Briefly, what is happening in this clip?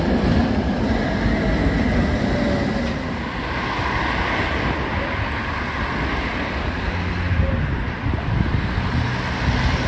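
Tatra tram running along the track: steady rumble of steel wheels on rails.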